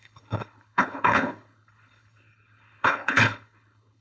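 Metal pocket knives and tools being handled on a stone worktop: two pairs of sharp clacks, about a second in and about three seconds in, over a steady low hum.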